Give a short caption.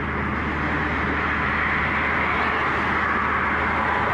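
Road noise inside a small car's cabin while driving on a highway at about 80 km/h: a steady low drone with a hiss above it that swells and eases a few times.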